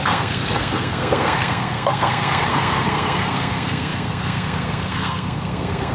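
An engine running steadily with a low drone, with a few light knocks in the first two seconds.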